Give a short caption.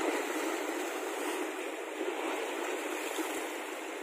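Sea waves surging on the shore: a steady, even rush of surf.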